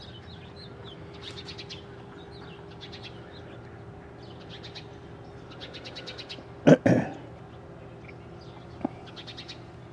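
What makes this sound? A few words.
bird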